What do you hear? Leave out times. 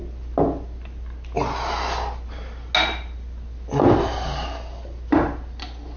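Heavy cast-iron parts of a 1950 LeBlond Regal lathe's carriage being worked loose by hand: four sharp metal knocks and clunks.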